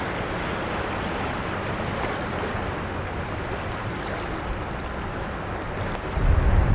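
Small waves washing over a beach of coarse sand and shell grit, a steady hiss. About six seconds in, a low rumble of wind on the microphone takes over.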